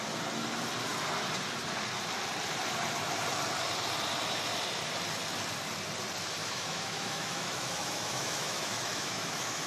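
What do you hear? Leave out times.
Articulated lorries driving slowly past one after another.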